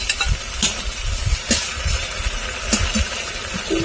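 Spice pastes and onion frying in oil in a steel kadai, a steady sizzle, with a few sharp taps of a steel spatula against the pan.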